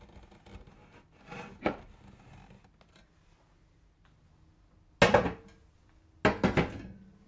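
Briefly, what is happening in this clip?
Metal parts of a restored 1938 Tito Landi gasoline cooking stove being handled and fitted together: scattered clinks and knocks, with a few much louder ones.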